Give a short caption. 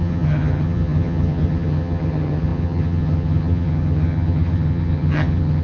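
A steady, low mechanical hum of running shop machinery, broken by a few sharp knocks.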